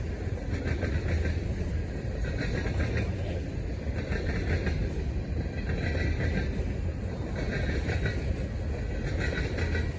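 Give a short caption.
Freight train of covered grain hopper cars rolling past: a steady low rumble of steel wheels on rail.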